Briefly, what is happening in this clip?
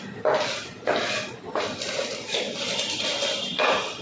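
A spatula scraping sautéed curry leaves, green chillies and roasted lentils off a plate into a stainless steel mixer jar: a run of short, sharp scrapes and clinks, coming thick and fast over most of the stretch.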